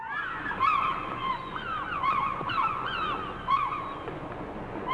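A flock of gulls calling, many short calls with bending pitch overlapping one another over a steady background hiss; the sound cuts in suddenly right at the start.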